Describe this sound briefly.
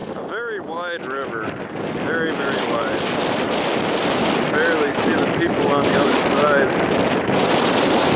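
Steady wind blowing across the microphone, mixed with waves on a choppy river, starting after a brief moment of silence.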